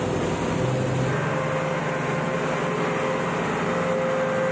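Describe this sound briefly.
River ferry's diesel engine running steadily under way: a loud, even drone with a steady humming tone.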